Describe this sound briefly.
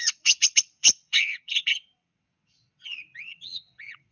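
Caged long-tailed shrike (cendet) singing.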